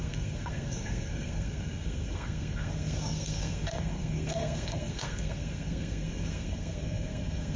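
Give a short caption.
Scattered light clicks and taps of bamboo skewers being handled as tempeh cubes are threaded onto them.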